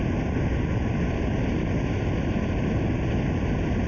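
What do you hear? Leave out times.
Steady low rumble of a car on the move: road, wind and engine noise that holds an even level throughout.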